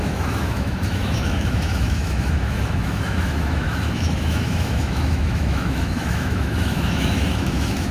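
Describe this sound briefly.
Union Pacific intermodal freight train's container flatcars and double-stack well cars rolling past: a steady low rumble of steel wheels on rail.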